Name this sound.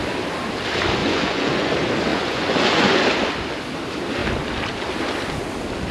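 surf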